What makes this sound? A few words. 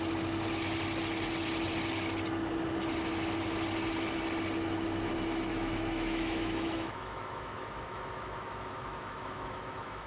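lathe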